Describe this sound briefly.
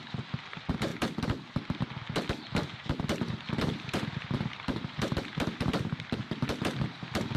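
Many M16 rifles firing along a firing line, shots from different shooters overlapping.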